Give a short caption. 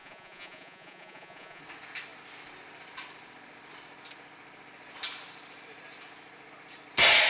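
Automatic gear cold-forging hydraulic press line running with a steady machine hum and light clicks.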